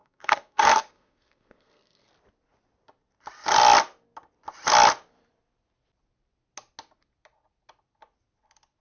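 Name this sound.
power tool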